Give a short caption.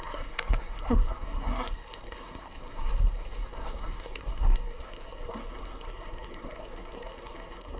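Underwater sound picked up by a GoPro in its waterproof housing.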